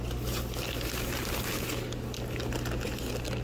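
Plastic shipping bags crinkling and rustling in irregular crackles as hands rummage in a fish box's liner and untie a bagged fish, over a steady low hum.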